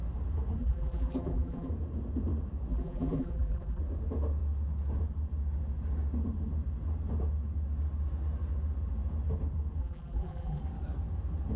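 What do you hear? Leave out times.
Tokaido Shinkansen bullet train running, heard inside the passenger car: a steady low rumble with scattered clicks and knocks from the wheels on the track.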